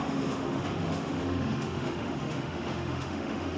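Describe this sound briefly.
Z-type bucket elevator running: a steady mechanical drone with a low hum and a few faint clicks.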